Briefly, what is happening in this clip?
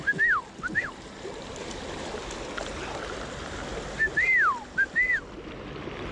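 Shallow river riffle running with a steady rush of water.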